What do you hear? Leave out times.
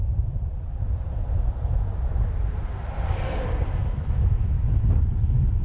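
A steady low rumble throughout. Late on, an engine passes by, its pitch falling as it goes.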